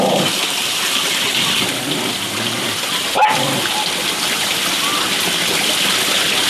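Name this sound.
dog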